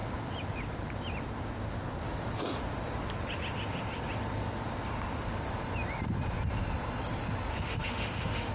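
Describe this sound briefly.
A beaver chewing grass at close range.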